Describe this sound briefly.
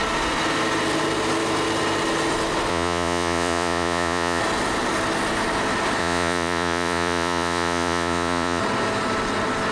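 Heavy farm machinery running during maize chopping.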